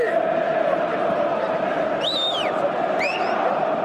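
A man's loud, high-pitched whistles over steady stadium crowd noise: one rising and falling whistle about two seconds in, then a shorter rising one a second later. It is a football manager whistling from the touchline to get a player's attention.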